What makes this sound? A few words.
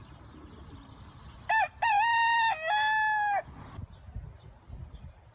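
rooster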